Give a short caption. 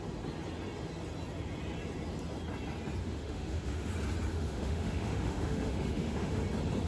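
Diesel freight train at a grade crossing.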